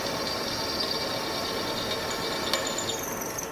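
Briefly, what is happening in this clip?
Power drill boring a hole through a rusty steel part with a twist bit, a steady high squeal as the bit cuts and throws off metal chips.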